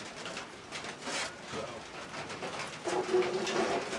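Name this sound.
rain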